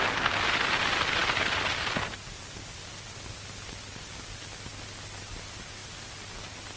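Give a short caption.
Steady hiss of an old optical film soundtrack.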